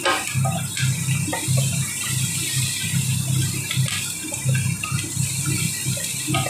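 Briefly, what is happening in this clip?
Chopped onion and garlic sizzling in hot oil in a wok, with a wooden spatula scraping and tapping against the pan as they are stirred.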